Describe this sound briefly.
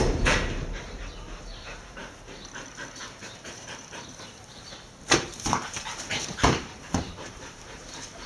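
Kelpies at play, barking and whimpering in short bursts.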